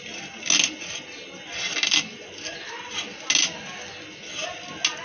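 Knife scraping scales off a snakehead fish: five short, sharp scraping strokes, about one every second and a half, the last two close together near the end.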